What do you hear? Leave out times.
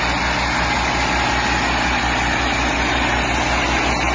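Massey Ferguson 385 tractor's diesel engine running steadily under load, belt-driving a wheat thresher whose drum and fan add a dense, even rushing noise.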